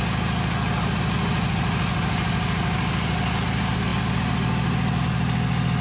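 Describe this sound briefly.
An engine running steadily at an even, unchanging speed, a constant low hum.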